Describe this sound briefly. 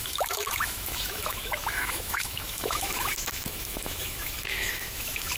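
Plastic bottle traps being emptied into a basin of water: a few short, separate splashes and pours as fish and water are shaken out, over a low steady rumble.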